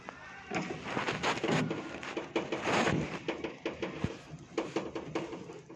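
Hands working the panels of a floor-standing air conditioner's indoor unit, giving irregular knocks, clicks and scraping, loudest about two and a half seconds in, with a sharp knock a little later.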